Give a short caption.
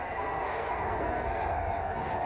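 Jet engines of an Airbus A320-214, CFM56 turbofans, roaring as the airliner touches down and rolls out on the runway.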